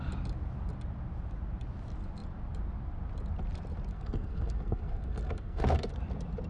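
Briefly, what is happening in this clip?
A large bowfin being fought and landed beside a kayak: water splashing and sloshing against the hull over a steady low rumble, broken by a handful of sharp knocks and rattles.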